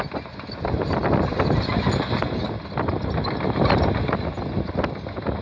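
Caterpillar D5N crawler dozer working a slope: its diesel engine running under irregular clanking knocks from the steel tracks.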